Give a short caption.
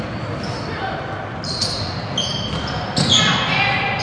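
Basketball game in a gym: a ball bouncing on the hardwood floor amid players' and spectators' shouting voices, echoing in the large hall.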